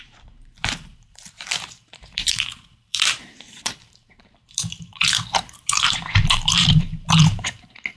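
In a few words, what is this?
chewing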